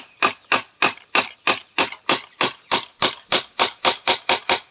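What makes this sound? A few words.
hammer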